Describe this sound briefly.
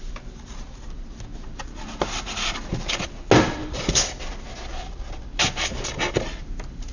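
Folded cardboard game board being handled and unfolded: rustling and scraping with several sharp knocks as the panels flap open.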